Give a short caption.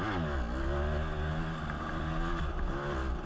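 Dirt bike engine running over a rough trail, its pitch rising and falling repeatedly with the throttle, under the rattle and scrape of the bike over rocks and roots.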